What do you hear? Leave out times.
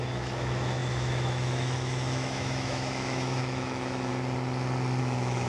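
Massey Ferguson 8160 tractor's diesel engine running hard under full load as it drags a weight-transfer sled in a tractor pull, a loud steady drone that holds its pitch.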